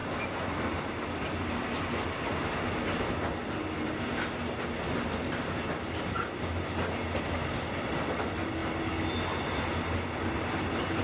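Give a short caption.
Freight train of covered hopper wagons rolling past close by: a steady, loud clatter of steel wheels on the rails with regular clicks over the rail joints.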